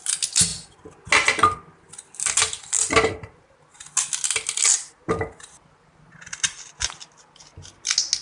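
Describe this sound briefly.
Knife cutting through carrot and the chunks dropping into a plastic blender jar: a string of short, irregular crunches and knocks with pauses between them.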